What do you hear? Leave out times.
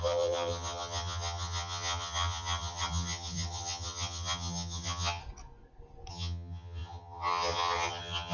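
A file rubbed along the edge of a Depron foam sheet to bevel it: a dry, fine rasping in two long spells.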